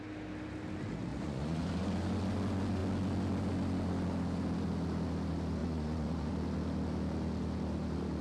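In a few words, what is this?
aircraft engine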